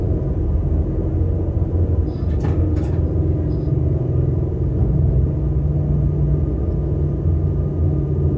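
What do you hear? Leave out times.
Freight locomotive cab rumbling steadily on the move.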